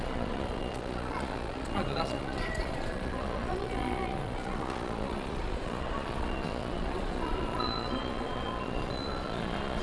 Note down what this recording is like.
inside the station hall at the ticket machines, international city scapes - social ambiences and topographic field recordings